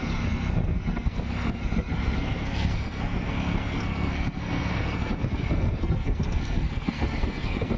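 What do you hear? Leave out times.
Steady running noise from inside a moving CNG auto-rickshaw: its small engine and tyre hiss on a wet road, with wind on the microphone.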